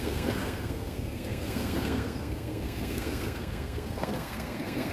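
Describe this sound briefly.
Shore ambience of wind buffeting the microphone over small waves lapping at the water's edge.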